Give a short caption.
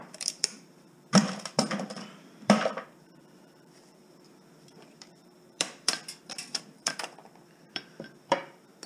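Irregular clicks, knocks and clatter of hand tools and loose plastic and metal parts as a CRT television is taken apart to get the circuit board out.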